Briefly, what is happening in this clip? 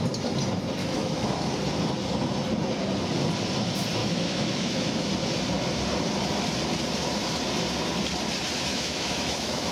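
Vintage open-sided Santa Teresa electric tram running past on its rails: a steady running noise of wheels and running gear.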